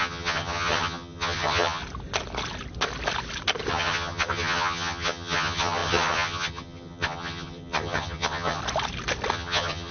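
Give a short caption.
A hoe striking and scraping wet ground with many quick repeated strokes.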